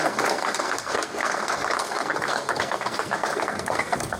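A small audience clapping and applauding, a dense run of handclaps.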